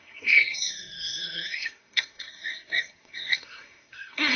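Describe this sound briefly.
African wild dogs squealing in several high-pitched bursts over a carcass.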